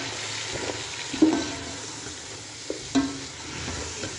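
Chicken and onions sizzling as they fry in a pot. A spoon stirring the pot knocks and scrapes against it a few times.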